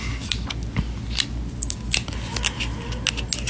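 About a dozen small, sharp clicks at uneven intervals, close to the microphone, over a faint low hum.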